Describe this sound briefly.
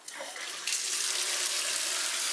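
Bathtub faucet turned on.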